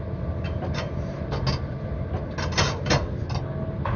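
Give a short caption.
Hitachi tracked excavator's diesel engine running steadily while its demolition grapple handles steel mast tubes.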